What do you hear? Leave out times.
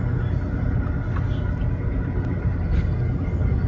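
Steady low outdoor rumble with no clear beat or change, with a few faint short high sounds above it.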